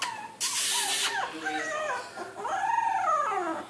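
Two-week-old Labrador retriever puppies whimpering and squealing: a run of short high cries, a brief hiss about a second in, then a longer wail that rises and falls near the end.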